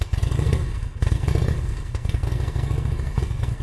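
Motorcycle engine running loudly, its exhaust pulses coming as an uneven low beat.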